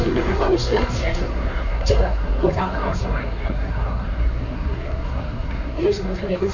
Zhongshan S. Rd., Taipei City - Speech
Speech, writers are protesting government, Binaural recordings, Sony PCM D50+ Soundman OKM II
Taipei City, Taiwan, 9 October 2013